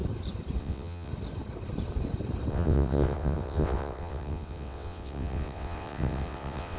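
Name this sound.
street traffic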